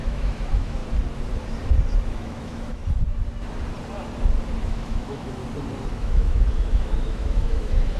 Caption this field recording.
Descripción, Sonido tónico: Balcón bloque 12, Señal sonora: Grabado por Santiago Londoño Y Felipe San Martín